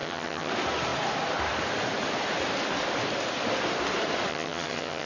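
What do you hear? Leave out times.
Swimmers' freestyle strokes splashing and churning the pool water: a steady, continuous wash of splashing.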